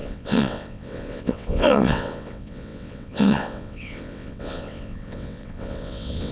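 A man gasping and groaning out loud three times, each breath falling in pitch, the loudest about one and a half seconds in: a fisherman out of breath from the strain of fighting a big fish.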